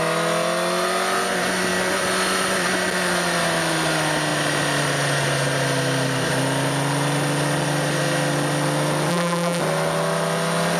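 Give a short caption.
Sport motorcycle engine under hard riding, its pitch climbing as it accelerates and falling as it slows, in long sweeps.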